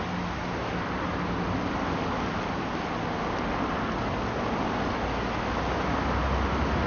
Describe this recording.
On the coast, traffic sound, Sound of the waves, Zoom H2N MS+ XY